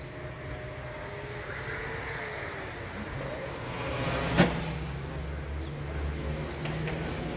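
The steel door of a Zamyad pickup truck shuts with a single sharp bang a little over four seconds in, over a low, steady engine hum.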